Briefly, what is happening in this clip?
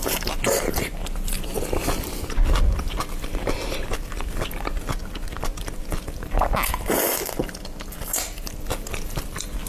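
Close-miked eating of whole raw shrimp in spicy sauce: crunching and chewing through shell and flesh, with many small clicks and three louder mouth sounds spread through.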